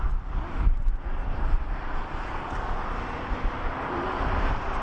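Jet airliner engine noise: a loud, steady rush without breaks.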